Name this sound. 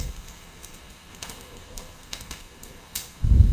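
computer keyboard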